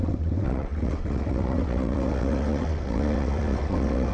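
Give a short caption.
Can-Am Renegade 850's V-twin engine under way, its revs rising and falling with the throttle.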